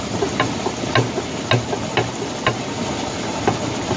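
Sharp metallic clicks, about one every half second, as the shaft of a 500 W mini hydro turbine is turned by hand in its hub. The clicking comes from a broken ball bearing.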